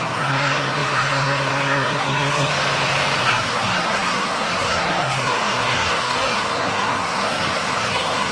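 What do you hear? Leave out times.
Timberjack forestry skidder's diesel engine running as the machine drives over a rough forest track.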